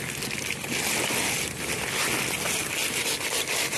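Woven plastic sack crinkling and wet net mesh rustling as the China net trap is emptied into the sack, with water dripping and splashing. A run of crackling rustles, busiest in the second half.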